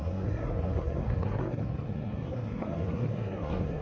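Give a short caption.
Side-by-side UTV engine running under load while driving across sand dunes.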